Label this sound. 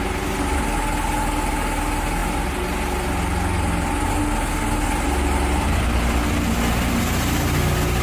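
engine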